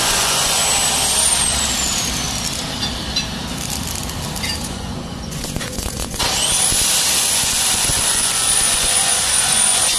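Stick (arc) welding on a steel gate frame: the electrode's arc hissing and crackling steadily as it runs a weld at the hinge and frame edge, with a thin high whine. It dips a little in the middle and is louder again from about six and a half seconds in.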